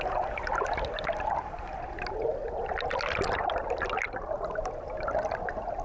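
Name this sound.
stream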